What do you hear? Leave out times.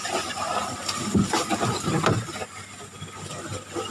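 Leaves and branches rustling and scraping, with scattered sharp knocks, as a wooden boat is worked through overhanging branches in flooded forest.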